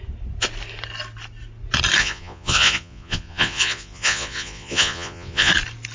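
Digging tool striking quartz stones in a dirt bank: an irregular string of sharp clinks and knocks, starting about half a second in.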